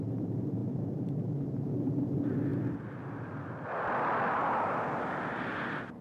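Jet aircraft engine noise: a low rumble for the first three seconds, then a louder, higher rushing noise from about four seconds in.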